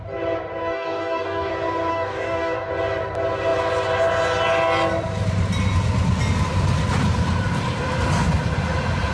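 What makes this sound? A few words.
freight train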